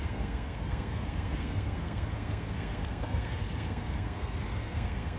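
Steady rumble of city traffic, a continuous low noise with no bell tones.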